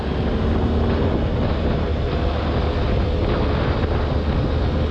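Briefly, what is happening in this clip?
Linhai 500 Promax ATV engine running on the move, with low wind rumble on the microphone.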